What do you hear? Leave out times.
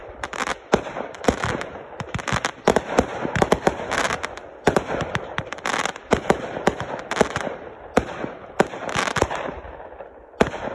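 200-gram consumer multi-shot firework cakes firing in rapid succession: launch thumps, shell bursts and crackle.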